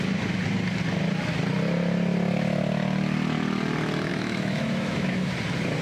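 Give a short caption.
Motor vehicle engines in street traffic: a steady low engine drone.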